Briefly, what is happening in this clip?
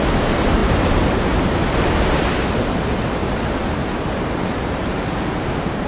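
Ocean surf.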